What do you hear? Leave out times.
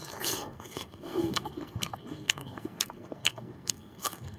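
Close-up mouth sounds of a person eating rice and boiled pork with his fingers: chewing, with many scattered sharp clicks and smacks and a few longer noisy spells.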